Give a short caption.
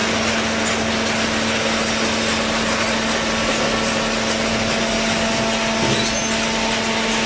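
Hydraulic OCC baler and its feed conveyor running.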